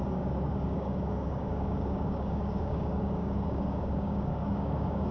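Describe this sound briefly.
MAN NG 313 articulated city bus with ZF automatic gearbox, heard from inside the passenger cabin while driving. The engine and running noise drone steadily, and the engine tones shift in pitch a few times as the speed changes.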